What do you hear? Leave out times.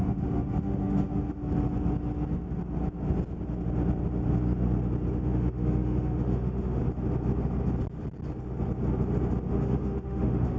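1998 New Flyer D30LF diesel transit bus cruising: steady engine and drivetrain drone mixed with road noise, heard from inside the passenger cabin.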